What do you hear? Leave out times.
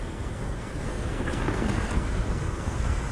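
Wind buffeting the camera's microphone together with mountain bike tyres rumbling over a grassy, rutted track, with short knocks and rattles from bumps.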